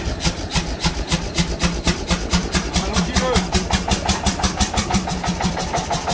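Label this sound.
hot-bulb engine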